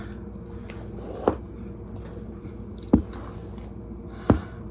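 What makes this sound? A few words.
stirring stick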